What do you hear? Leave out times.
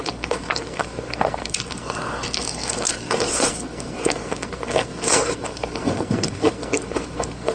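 Close-miked biting and chewing of cheese-seasoned fried chicken drumsticks (BHC Bburinkle).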